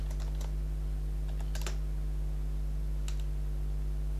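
Computer keyboard being typed on: a few light keystrokes at the start, a sharper single key press about one and a half seconds in and another a little later. A steady electrical hum runs underneath.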